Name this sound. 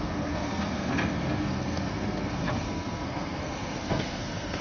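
lorry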